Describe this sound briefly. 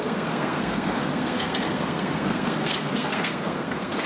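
Roller conveyor running with totes rolling along it: a steady mechanical running noise.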